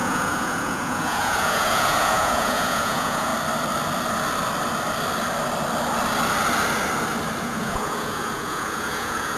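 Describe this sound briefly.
Jet aircraft engine running overhead.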